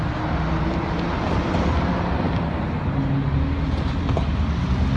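Car running, with steady low engine and road rumble heard from inside the cabin and a short click right at the start.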